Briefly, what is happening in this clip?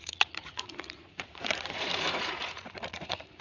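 Plastic snack packet crinkling as it is cut open with scissors, handled and its contents tipped out.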